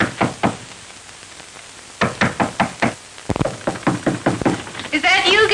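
Knocking on a door in three quick runs of raps with short pauses between, then a voice calling out near the end.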